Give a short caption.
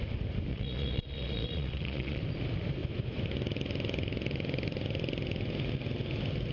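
Riding a motorbike through dense scooter traffic: steady wind rush on the action camera's microphone mixed with engine and road noise.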